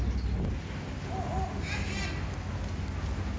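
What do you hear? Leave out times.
A child's high-pitched calls.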